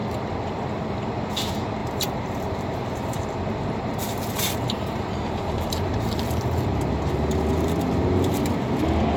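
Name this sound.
car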